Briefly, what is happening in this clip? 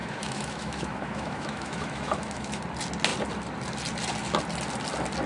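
Clear plastic bag crinkling and rustling as a keyboard cable is worked out of it, with scattered sharp crackles and clicks over a steady low hum.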